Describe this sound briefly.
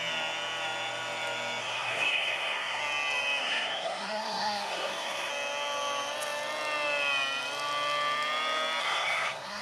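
Makita N1900B electric hand planer with a Sheartak helical cutterhead running under load, planing a hickory board at about a sixteenth-of-an-inch cut.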